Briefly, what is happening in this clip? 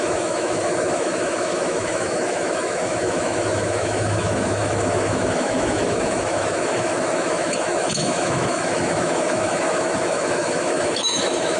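Metal clinks and knocks as a brass hex nut is clamped in a three-jaw lathe chuck, some of them briefly ringing.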